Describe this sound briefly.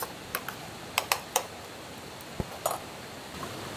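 Metal camp cookware and utensils clinking and scraping in scattered knocks.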